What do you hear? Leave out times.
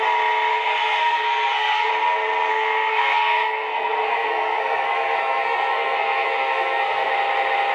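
Sound from an O-scale model train's locomotive sound system.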